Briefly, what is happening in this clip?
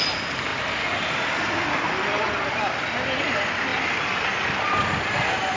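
City street traffic noise with distant voices.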